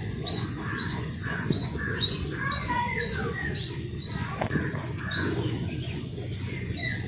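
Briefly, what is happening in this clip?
Outdoor ambience of birds calling.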